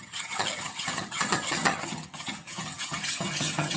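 Wire whisk beating flour into thickened milk in a stainless steel bowl: quick, continuous strokes of the wires scraping and clattering against the bowl while mixing a thick batter.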